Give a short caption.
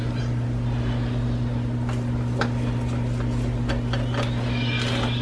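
A steady low electrical hum, with light scrapes and clicks of a knife cutting through brownies and touching an aluminium foil baking pan.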